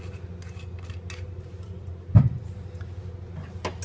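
Glass bottle and glassware handled at a bar counter: small clicks and clinks, and one dull thump about two seconds in as the bottle is set down, over a steady low hum.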